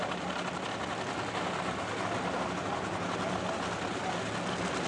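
Nitro funny car's supercharged V8 idling steadily and loudly with the body raised, a warm-up before the run.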